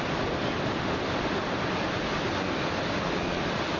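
Surf breaking and washing onto a sandy beach: a steady, even rush of wave noise with no single event standing out.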